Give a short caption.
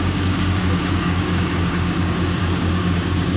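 Farm tractor's diesel engine running steadily with a low, even chugging.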